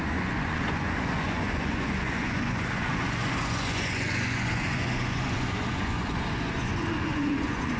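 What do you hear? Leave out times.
Steady city street traffic: cars and other vehicles running along the road.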